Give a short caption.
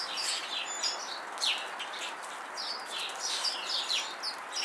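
A flock of house sparrows chirping: many short chirps that overlap and never stop, over a steady background noise.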